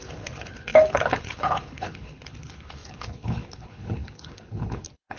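A spoon clinks once against the pot about a second in. Then it stirs through a pot of dal in a run of soft, even strokes, mixing the fried tempering of red chillies and curry leaves into the lentils.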